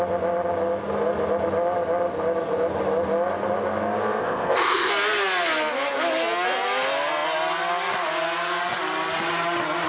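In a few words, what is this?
motorcycle engine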